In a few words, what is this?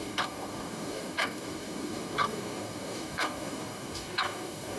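clock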